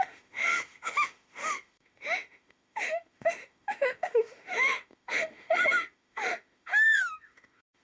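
A girl's voice acting out crying: a run of short, gasping sobs, ending about seven seconds in with one high, falling wail.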